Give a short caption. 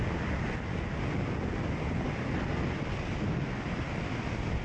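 Honda Grom's single-cylinder four-stroke engine running hard at race pace, heard onboard under heavy wind noise on the microphone.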